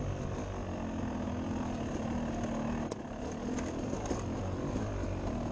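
Dirt bike engine running at a fairly steady, low pitch, with frequent short knocks and clatter as the bike rides over rocks and roots.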